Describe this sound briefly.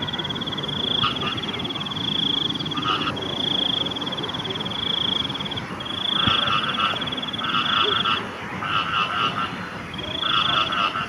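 Frogs calling in a chorus.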